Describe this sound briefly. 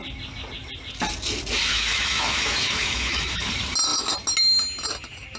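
Steel transmission gears and splined shafts of a Case 580SK gearbox clinking and knocking together as they are handled and fitted by hand, several clinks ringing on briefly.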